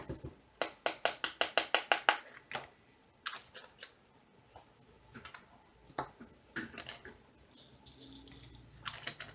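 Diamond painting drills rattling in a plastic drill tray as it is handled and filled. A quick run of about a dozen sharp clicks comes early on, then scattered lighter clicks.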